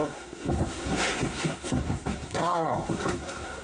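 Mostly speech: a short "ja" at the start and an exclaimed "wow" about two and a half seconds in, with a few faint clicks in the gap between.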